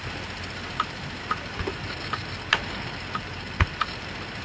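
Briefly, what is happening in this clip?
Computer keyboard keystrokes and mouse clicks.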